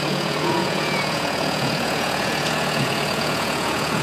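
Large farm tractor's diesel engine running steadily at low revs as it passes close by, towing a parade float.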